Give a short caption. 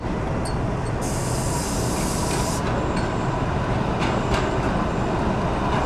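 Street traffic with an electric light rail tram rolling past on street track. The rumble is steady.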